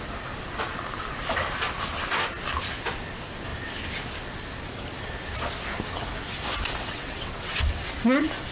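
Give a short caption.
Afterlight Box ghost-box software output.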